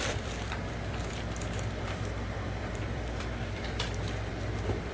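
Steady low hum under faint rustling and a few soft clicks as a small plush toy is squeezed and handled.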